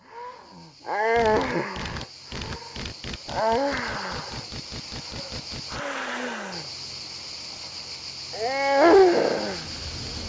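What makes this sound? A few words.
cries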